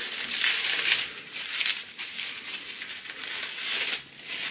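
Plastic cling wrap crinkling and rustling in irregular bursts as it is peeled off a ball of dough, loudest in the first second or so.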